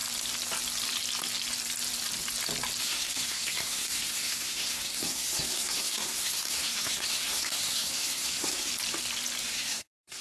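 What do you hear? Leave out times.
Pieces of dried fish (bulad) sizzling steadily in hot oil in a frying pan, with scattered clicks and scrapes of a metal slotted spatula turning them.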